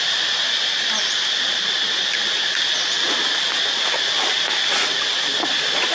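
Steady chorus of insects, one continuous high buzzing drone, with a few faint light clicks and rustles between about two and five seconds in.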